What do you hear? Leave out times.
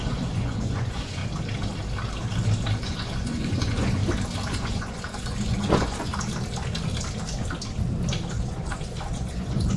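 Engine coolant draining out of a car radiator, running and splashing steadily into a plastic bucket.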